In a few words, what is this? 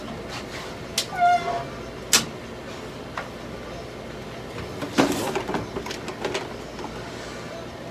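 cat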